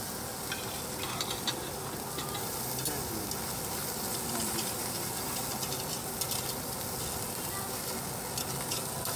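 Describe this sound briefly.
Slices of meat sizzling steadily on a tabletop yakiniku grill, with scattered light clicks of metal tongs turning them.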